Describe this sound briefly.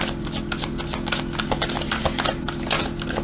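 Tarot cards being shuffled by hand: a steady run of quick, light clicks as the card edges flick past each other.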